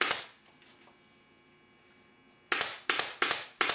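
Pneumatic upholstery staple gun firing staples through trim into a wooden chair frame: two quick shots at the start, then after a pause of about two seconds, four more shots about a third of a second apart.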